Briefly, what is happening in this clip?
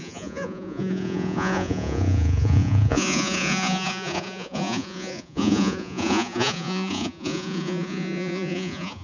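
Dirt bike engine revved hard again and again, its pitch climbing and falling, as the spinning rear tyre roosts mud with a hiss and clatter of flying dirt.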